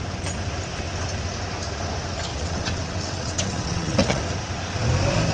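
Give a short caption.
JCB 3DX backhoe loader's diesel engine running steadily as the backhoe arm works.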